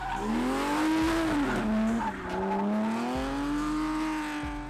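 Drift car's engine at high revs, its pitch rising and falling as the throttle is worked through a slide, over a haze of tyre noise.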